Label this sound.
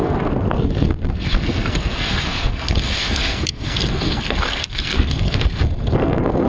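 kayak paddle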